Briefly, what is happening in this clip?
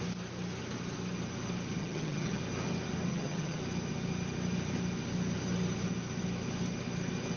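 A large Monarch Series 90 engine lathe running steadily with a continuous machine hum, its coolant pump sending a flood of coolant down onto the carriage.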